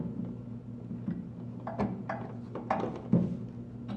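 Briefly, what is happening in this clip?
Scattered clicks, taps and light knocks of plastic parts being handled and fitted while a microwave's control panel is reassembled.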